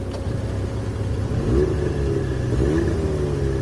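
Snowmobile engine running steadily, revving up twice, once near the middle and again about a second later, while breaking trail through deep snow.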